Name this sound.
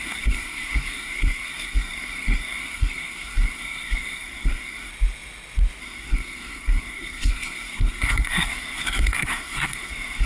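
footsteps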